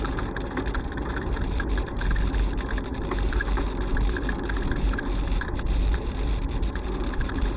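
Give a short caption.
Road traffic and car engines heard from a moving bicycle, mixed with a steady rumble of wind and road noise on the bike camera's microphone.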